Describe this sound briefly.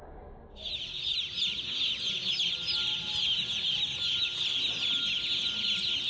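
A low rumble.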